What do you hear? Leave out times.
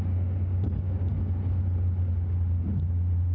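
Car on the move with a steady low engine and road drone.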